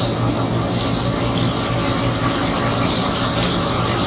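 Ginger-garlic paste and browned onions sizzling in hot oil in a pot while being stirred with a silicone spatula: a steady, faint hiss.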